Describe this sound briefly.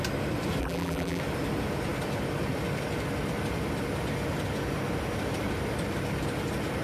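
Steady drone of a semi-truck's engine and tyre noise, heard inside the cab while cruising on the highway.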